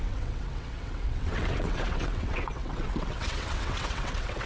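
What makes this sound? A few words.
jeep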